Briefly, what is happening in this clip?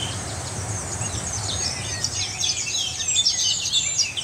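Several small songbirds chirping and twittering continuously, with a low background rumble underneath.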